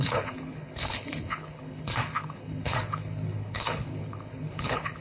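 Kitchen knife chopping long green beans on a thin plastic cutting mat: sharp knocks of the blade striking the mat about once a second, with a low steady hum underneath.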